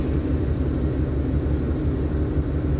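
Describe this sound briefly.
Alsthom diesel-electric locomotive idling at a standstill: a steady low engine drone with a deep hum.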